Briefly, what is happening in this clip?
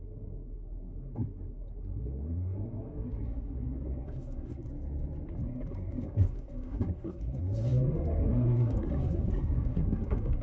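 Jeep Wrangler JKU's V6 engine running while the Jeep drives through mud, heard from inside the cab.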